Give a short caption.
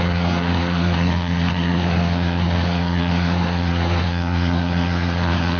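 Deutz tractor's air-cooled diesel engine running at a steady, unchanging pitch under heavy load as it drags a tractor-pulling sled.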